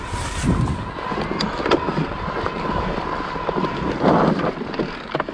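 Mountain bike rolling over a rough dirt singletrack, with clattering knocks from the bike over bumps and wind rumble on the handlebar camera's microphone. A faint steady whine stops about four seconds in, just before a louder scraping burst.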